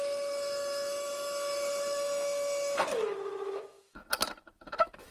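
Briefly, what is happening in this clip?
Electric motor of a car lift whining at a steady pitch as it raises a car.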